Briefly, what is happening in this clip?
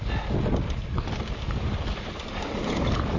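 Wind buffeting the microphone while a mountain bike rolls over a rocky trail, with a continuous rumble of tyres on rock and frequent short knocks and rattles from the bike.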